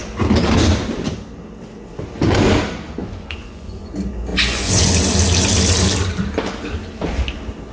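Kitchen pull-out faucet turned on briefly, water running into a stainless steel sink for about a second and a half, then shut off. Before it come two short knocks.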